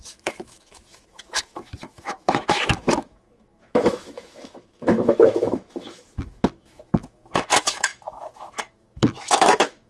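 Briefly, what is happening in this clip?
A sealed Upper Deck The Cup hockey card box being unwrapped by hand: the wrap tears and crinkles in irregular short bursts, with the packaging rustled and handled in between.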